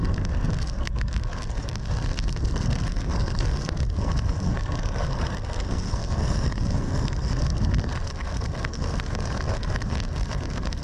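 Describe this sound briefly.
Heavy wind-driven rain and hail beating steadily on a car's windshield and roof, heard from inside the car, over a deep rumble of storm wind gusting against the vehicle.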